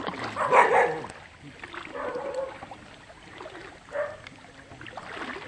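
Water splashing as someone wades through a shallow river, with a loud splash about a second in and softer sloshes after it.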